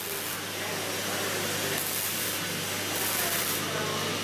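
Robotic MIG welding arc hissing and crackling as it lays a weld on sheet steel, over a steady low electrical hum.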